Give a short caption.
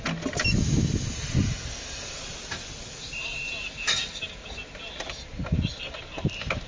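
Iveco Stralis cab: scattered clicks and knocks.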